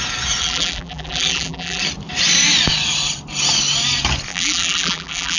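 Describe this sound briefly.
Orlandoo 1/32 Toyota Tundra micro RC crawler driving over rocks and gravel: its small brushed gear motor and drivetrain whining, rising and falling in pitch with the throttle, mixed with clicks and knocks of the tyres and body on the stones.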